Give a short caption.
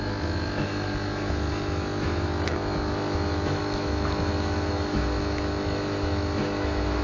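Arissto Happymaker capsule coffee machine's pump humming steadily as it dispenses a thin stream of milk into the cup for a cappuccino.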